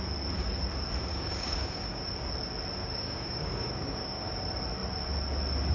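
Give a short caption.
Steady high-pitched trill of crickets, unbroken throughout, over a low background hum.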